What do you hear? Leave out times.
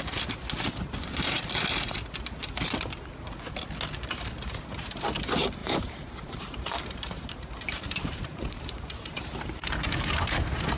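Rustling, scraping and clicking of thin bamboo strips being pulled tight and wound around green bamboo poles to lash them together, with a few sharp clicks.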